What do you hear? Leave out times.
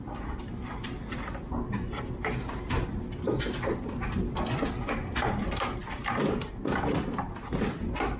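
Scattered clicks, knocks and scraping as a cast aluminium valve cover is worked free of the 2ZZ engine's cylinder head and lifted out.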